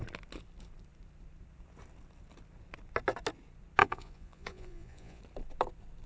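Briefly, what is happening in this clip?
Scattered irregular clicks and scrapes right at a trail camera's microphone, as something brushes against the camera.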